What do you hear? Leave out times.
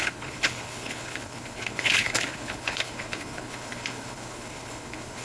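Fillet knife and newspaper handled while filleting a small pike: quick clicks, taps and crinkles of knife on fish and paper.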